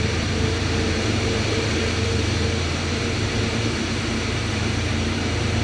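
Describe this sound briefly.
A motorboat's engines run at steady cruising speed: a low drone with a steady whine on top, over rushing water and wind.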